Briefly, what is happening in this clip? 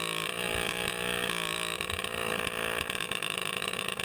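Racing kart engine heard from onboard at full race pace, its pitch climbing and dropping again and again as it accelerates out of corners and backs off into them.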